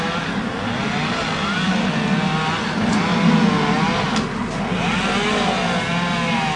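Two-stroke chainsaw cutting palm fronds, its pitch rising and falling over and over as it revs up and bogs down under the cut.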